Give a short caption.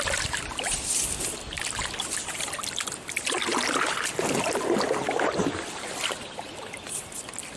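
Oars of an inflatable rubber boat dipping and pulling through lake water.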